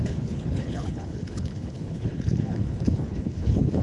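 Wind buffeting the phone's microphone in gusts, a heavy low rumble that rises and falls.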